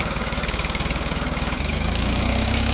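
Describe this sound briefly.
An engine running throughout.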